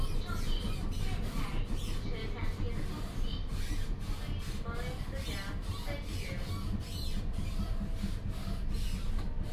Hsinchu City, Taiwan - Local Train
from Hsinchu Station to Sanxingqiao Station